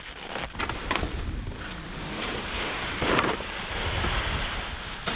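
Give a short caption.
Boots crunching and shuffling through deep snow, with wind rumbling on the microphone.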